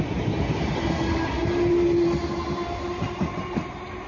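Merseyrail electric train moving away along the platform: a low rumble of wheels on rails with a steady hum that swells about two seconds in. It then fades as the train recedes, with a few clacks over the rail joints near the end.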